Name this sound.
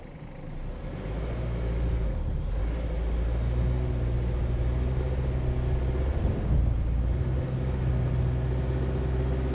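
car engine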